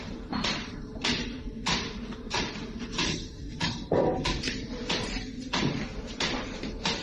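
A long wooden stick beating a heap of leafy stalks on a cloth mat, in a steady run of strikes a little under two a second, each a dull hit with a brief rustle of the leaves.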